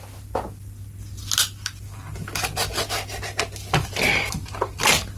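Clear plastic blister pack being pried and pulled open by gloved hands: plastic rubbing and crinkling, with a sharp snap about one and a half seconds in and another near the end.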